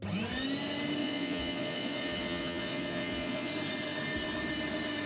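Electric meat grinder switched on about a quarter second in. Its motor whine rises quickly to speed and then runs steadily.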